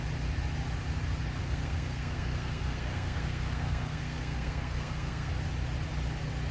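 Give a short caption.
A steady, low-pitched rumble with a hum in it, with no distinct events.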